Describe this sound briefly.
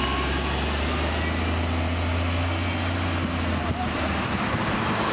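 Orion VII city bus's engine running as it pulls away from the stop.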